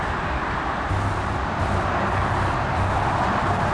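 Steady road traffic noise with a low rumble underneath, even throughout with no distinct events.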